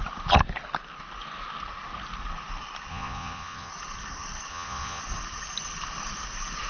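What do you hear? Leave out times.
Small sea waves lapping and sloshing around a camera floating at the water surface, heard as a steady watery hiss. A few sharp clicks break through.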